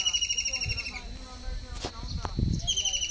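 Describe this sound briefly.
A kingfisher giving five shrill descending trills, fast rattling runs of notes that slide down in pitch.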